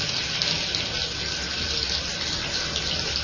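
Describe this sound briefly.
Thin stream of tap water running steadily into a bathtub, a faint, even hiss.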